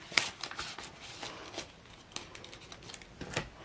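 Banknotes and cash envelopes being handled: a string of soft rustles and crisp clicks, the sharpest about half a second in.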